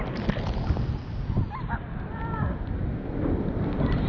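Water rushing and splashing around an inflatable tube as it slides down a waterslide, a steady loud wash of noise, with a couple of short shrieks from the riders in the middle.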